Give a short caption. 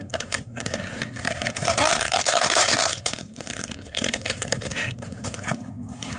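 Plastic candy wrapper crinkling as small coated candies are shaken out of it into a plastic bowl, with many small clicks of pieces dropping.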